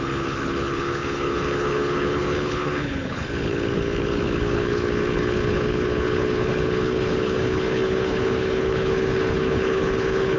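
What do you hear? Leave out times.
Honda Astrea Grand's small single-cylinder four-stroke engine running at full throttle while riding, with wind rushing past.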